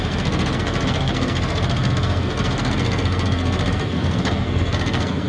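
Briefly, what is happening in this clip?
Boat engine on a flat-bottom boat running steadily under way.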